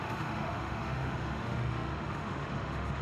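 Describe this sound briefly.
International 4300 truck's MaxxForce DT diesel engine idling steadily.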